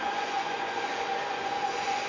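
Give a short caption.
NSB electric passenger train pulling out.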